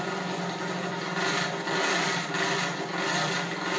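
Pro Stock drag motorcycle engine running loudly on its stand, revved in short repeated pulses about every half second from about a second in.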